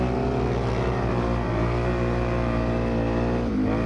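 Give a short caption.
Can-Am ATV engine revving up and down over and over under heavy load while churning through thick mud.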